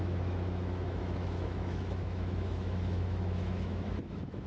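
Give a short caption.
An FL9 diesel locomotive and its train of passenger cars rolling past close by, with a steady low engine drone and the wheels clicking over the rail joints.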